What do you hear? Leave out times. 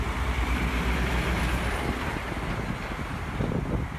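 MAN articulated lorry driving past close by.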